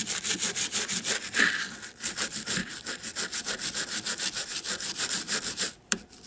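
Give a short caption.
Toothbrush bristles scrubbing a wet keyboard circuit board.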